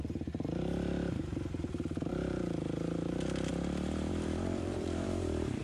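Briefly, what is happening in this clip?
Kawasaki KX450F dirt bike's single-cylinder four-stroke engine heard on board while riding.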